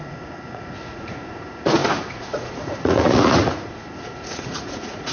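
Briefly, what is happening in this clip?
BioLite camp stove burning wood, its small fan running with a steady faint whine.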